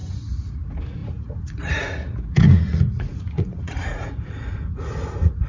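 A man breathing hard while catching his breath after exercise, with several loud breaths out. There is a sharp thump about two and a half seconds in.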